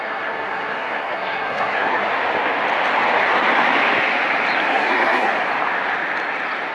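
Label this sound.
road noise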